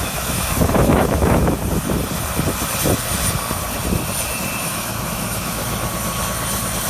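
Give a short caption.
Helicopter running on the ground, its engine and two-blade rotor making a steady noise with a thin high whine held throughout.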